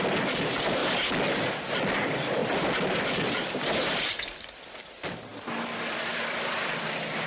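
Film sound of a sedan crashing and rolling over: a dense clatter of crumpling metal and breaking glass for about five seconds, then it drops away briefly and gives way to a steady low hum.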